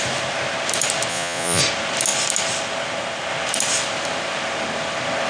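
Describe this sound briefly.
Computer mouse clicking while drawing in a CAD program: scattered single and double clicks, a dozen or so, over a faint steady hum.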